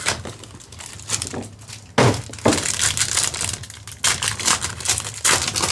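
Cardboard hobby box being opened and a foil trading-card pack crinkling and tearing open. It comes as a series of short rustles, with a sharp rip about two seconds in.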